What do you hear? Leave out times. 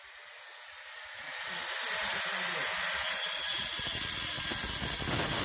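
Angle grinder with a diamond disc cutting a groove into stone: a high steady whine as the disc spins free, broken by three long spells of loud, gritty grinding as the disc bites into the stone. The groove is being deepened so that the stone will break off along it.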